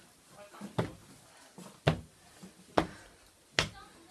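Footsteps on stairs: six sharp steps at an even walking pace, a little more than one a second.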